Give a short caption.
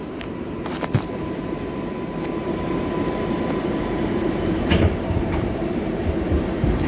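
R142A subway car running under way.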